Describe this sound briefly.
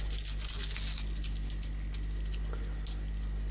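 Aluminium foil crinkling as small foil balls are pushed into a plastic BIC pen barrel.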